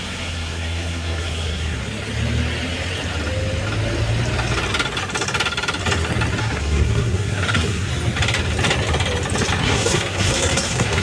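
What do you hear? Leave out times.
A vehicle engine running, with rattling, while the vehicle is on the move.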